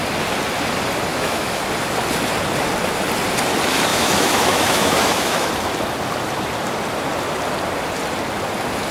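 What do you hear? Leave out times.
Sea surf washing against a rocky shore.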